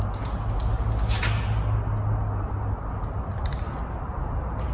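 A few faint, sharp clicks from a click-type torque wrench as the fuel rail bolts reach their torque of 79 inch-pounds, over a steady low hum.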